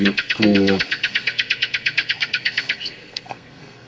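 A small bird sings one rapid trill of high, falling notes, about a dozen a second, lasting about three seconds.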